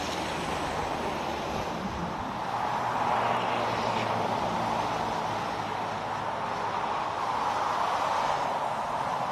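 Road traffic passing on a highway: steady tyre noise with a low engine drone, swelling gently as vehicles go by.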